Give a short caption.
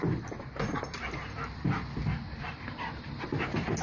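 Several dogs play-wrestling: panting and scuffling against each other, with irregular louder bumps.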